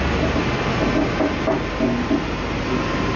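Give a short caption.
SDLG wheel loader's diesel engine running as the loader drives, growing slightly louder.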